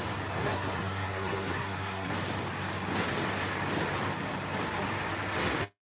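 The JR Hokkaido Limited Express Ozora, a diesel express train, running through a tunnel as heard from the vestibule between cars: a steady roar of wheels on rails over a low engine drone. The sound cuts off abruptly about five and a half seconds in.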